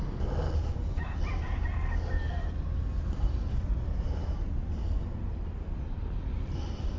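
Steady low rumble, with a rooster crowing in the distance once, about a second in.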